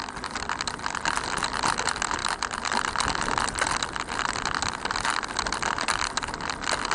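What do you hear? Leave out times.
Handcycle rolling along a rough asphalt road: a steady, dense rattle of its chain, frame and tyres.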